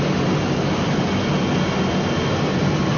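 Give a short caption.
Vertical ring-die wood pellet mill and its screw feeder running: a loud, steady machine drone with a strong low hum.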